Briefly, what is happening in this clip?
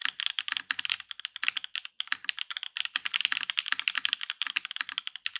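Fast, continuous typing on a Daji Ocho Cuatro TKL custom mechanical keyboard with a top-mounted aluminium plate, lubed and filmed JWK Alpaca V2 linear switches and GMK keycaps.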